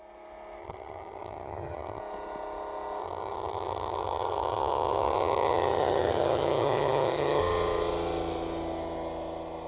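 A light propeller aircraft flying low past. Its engine drone swells to a peak about five and a half seconds in, then drops in pitch and fades as it moves away.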